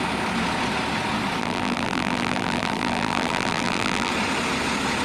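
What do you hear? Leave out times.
Engine noise, loud and steady, with a faint constant whine.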